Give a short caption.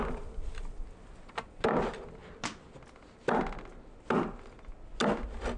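Meat cleaver chopping through cooked lamb spine bones on a wooden chopping board: irregular sharp chops, often in quick pairs.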